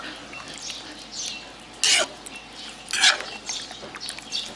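Metal spoon stirring thick pork-blood stew in a wok: wet swishing and scraping, with two louder strokes about two and three seconds in.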